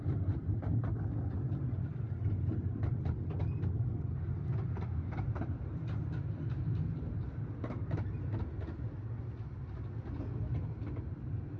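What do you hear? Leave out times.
A 15-inch gauge miniature railway train running on the track: a steady low rumble with irregular clicks and clacks of the wheels over the rails, growing gradually quieter.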